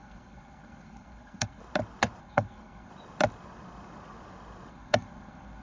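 Six sharp knocks at irregular intervals: a quick run of four, then one more, then a last one near the end, over a faint steady background hum.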